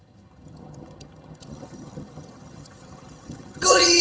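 Steady rain with a low rumble of thunder, fading in about half a second in; a man's voice starts just at the end.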